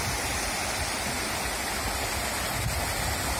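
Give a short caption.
Steady rush of water: a shallow, stony mountain river running over rocks and riffles, together with a small waterfall cascading down a rock face.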